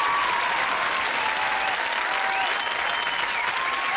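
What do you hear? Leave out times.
Studio audience applauding.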